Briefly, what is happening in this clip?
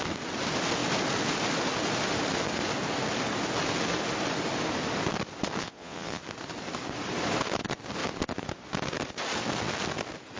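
Steady rush of breaking ocean surf mixed with wind on the microphone.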